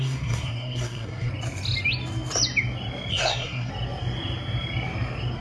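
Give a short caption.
Night-time farm ambience on a dark ride.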